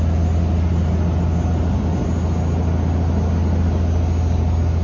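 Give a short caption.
A sportfishing boat's engines running steadily under way, a loud low drone, with the wash of water churning in the wake behind the stern.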